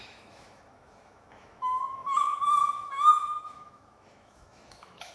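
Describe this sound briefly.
Macaque calls: a few short, high squeaks falling in pitch.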